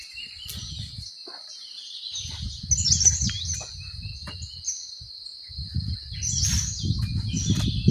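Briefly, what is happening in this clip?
Many small birds chirping and calling in the trees over a steady high insect drone.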